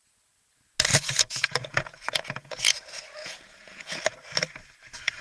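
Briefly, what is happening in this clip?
Helmet-camera sound of a 2014 Yamaha YZ125 two-stroke motocross bike riding off, its engine muffled under wind buffeting and repeated knocks on the microphone.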